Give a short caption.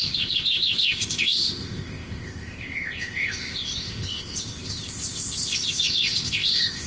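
Several songbirds singing, including phrases of rapid trilled notes.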